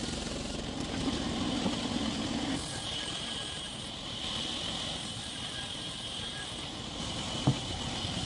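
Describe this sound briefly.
Large vertical band saw running steadily while a log is pushed along the table into the blade, with a steady high hiss.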